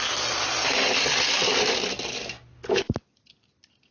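Small plastic spinning-top toy whirring and rattling as it skids across a hard ceramic sink counter, running down after about two and a half seconds. A couple of sharp clicks follow, then the sound cuts off.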